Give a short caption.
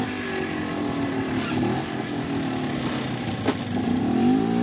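ATV engines running as the four-wheelers ride along a dirt trail.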